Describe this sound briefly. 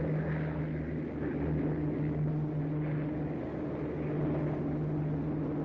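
Propeller-driven piston-engined aircraft in flight: a steady, deep engine drone with a low rumble beneath it.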